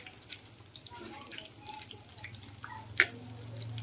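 Battered banana pieces deep-frying in a pan of hot oil: scattered crackling and popping, with one sharp clink about two and a half seconds in.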